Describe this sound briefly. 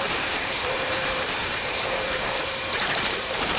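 Shapeoko 3 CNC router's spindle running at a steady high whine with a hiss as its 1/8-inch bit cuts a slot in wood.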